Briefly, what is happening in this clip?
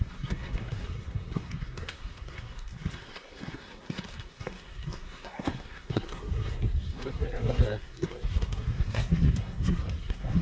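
Footsteps of hikers walking on sandstone slickrock, a string of irregular light scuffs and taps, over a low rumble of wind on the microphone.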